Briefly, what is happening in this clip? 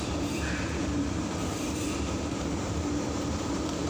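Steady running noise of factory machinery and modular plastic belt conveyors.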